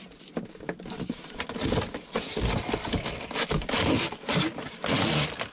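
Cardboard packaging being handled: a toy boat's box opened and its cardboard insert slid out, with scraping, rubbing and small knocks, and louder rustling slides about three and a half seconds in and again about a second later.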